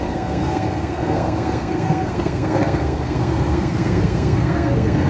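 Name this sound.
electric train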